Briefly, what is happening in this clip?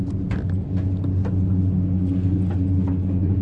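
Steady low rumble and hum of a gondola cable car cabin riding along its cable, heard from inside the cabin, with scattered clicks and knocks.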